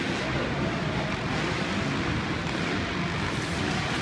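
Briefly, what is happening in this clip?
Several dirt bikes racing on an arenacross track, their engines revving up and down over and over, mixed together in a steady loud drone.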